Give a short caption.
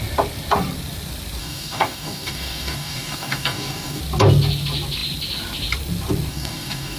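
Scattered clicks and knocks of a Grundfos circulating pump and its brass pipe fittings being handled and fitted into copper pipework by hand.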